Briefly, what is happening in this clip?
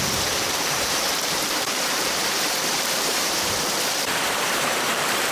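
Shallow river rushing over rocks: a steady, full noise of running water, with a few short sharp clicks in the later part.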